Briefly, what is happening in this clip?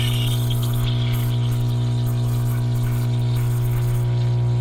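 Profitec Pro 400 espresso machine's vibratory pump humming steadily while it pulls an espresso shot.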